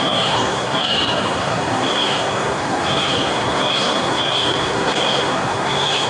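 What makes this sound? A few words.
bird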